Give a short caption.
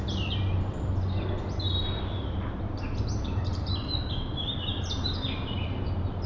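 Small birds chirping and singing in short, quick phrases of high notes, over a steady low rumble.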